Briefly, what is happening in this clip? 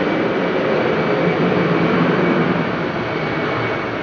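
Airbus A319's twin turbofan engines at takeoff power as the airliner accelerates down the runway, a steady high whine over the rumble.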